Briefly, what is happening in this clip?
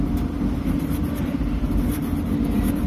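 Felt-tip marker scratching on paper in short strokes as lines and a word are written, over a steady low hum.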